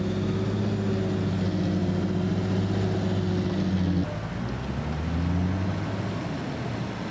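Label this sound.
truck engine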